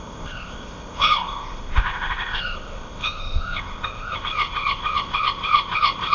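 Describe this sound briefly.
Gulls calling: a few separate calls.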